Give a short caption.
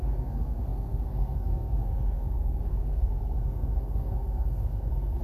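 Steady low background rumble with a faint hiss, even and unchanging, from the recording microphone's surroundings.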